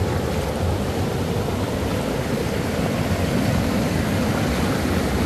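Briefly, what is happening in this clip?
Mountain river water rushing steadily.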